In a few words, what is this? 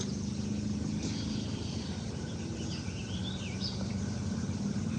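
engine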